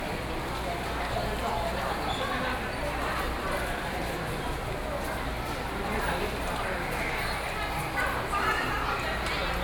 Luodong Station, Yilan County - Station hall
in the Station hall, Tourist
Luodong Township, Yilan County, Taiwan, 28 July 2014